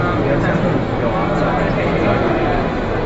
台北世界貿易中心, Xinyi District, Taipei city - In Art Fair
Xinyi District, 台北世界貿易中心展覽大樓(世貿一館)